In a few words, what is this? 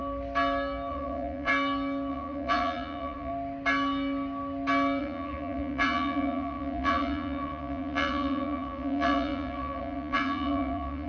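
church bell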